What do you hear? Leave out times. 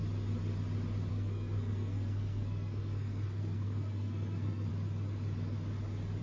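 A steady low machine hum over constant background noise, unchanging throughout, with no starts, stops or clicks.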